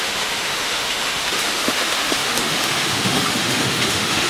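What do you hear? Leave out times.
Steady rain falling on wet pavement, a puddle and leafy plants.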